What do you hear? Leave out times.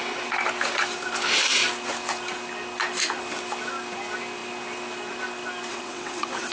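Scattered small clicks and brief scrapes as the metal plug housing of a Philco Predicta CRT head cable and a screwdriver are handled while its Phillips screws are worked loose.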